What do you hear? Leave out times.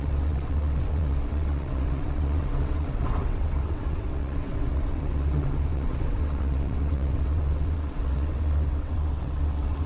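Passenger train running, heard from inside the carriage: a steady low rumble with a faint steady hum over it.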